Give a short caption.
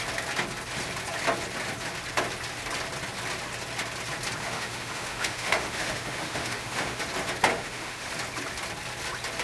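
Rain falling on a tin roof: a steady hiss with irregular sharp drops striking the metal. A bird calls now and then over it.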